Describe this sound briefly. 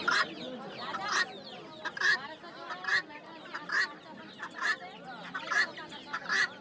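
Chickens clucking.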